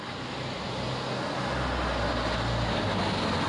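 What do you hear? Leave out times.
Road traffic passing close by.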